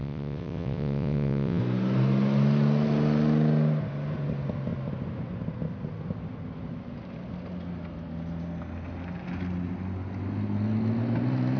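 Rebuilt straight-six engine of a 1976 Triumph TR6 accelerating. Its note climbs for about four seconds, falls away abruptly, runs lower through the middle, then climbs again near the end.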